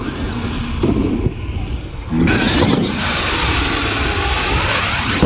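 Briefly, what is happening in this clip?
Scale R/C monster truck's electric motors whining up and down in pitch as the throttle is worked through a freestyle run. Several sharp knocks as the truck lands off the ramps and tumbles, with short lulls when it comes off the throttle.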